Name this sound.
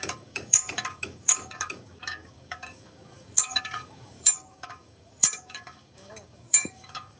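hammer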